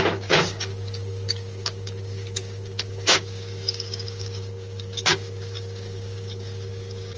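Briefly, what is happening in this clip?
Steel vise parts handled and fitted together by gloved hands: scattered metal clinks and knocks.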